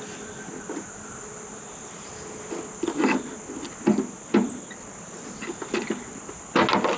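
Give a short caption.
Scattered clicks and knocks of hands fitting a small solar charger unit inside a tractor's hood compartment.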